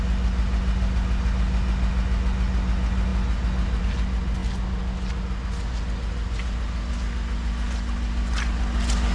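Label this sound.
truck engine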